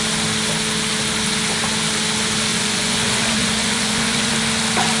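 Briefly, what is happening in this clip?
Water spilling over the lowered crest gates of a scale-model barrage and churning in the tank below: a continuous rushing splash with a low hum underneath.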